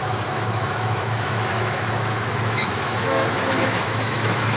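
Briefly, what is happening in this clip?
A Union Pacific freight train passing with three diesel locomotives in the lead.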